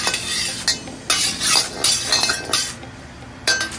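Metal wok spatula scraping and clinking against a steel wok as it spreads oil around the pan. The strokes come short and irregular, a few leaving a brief metallic ring.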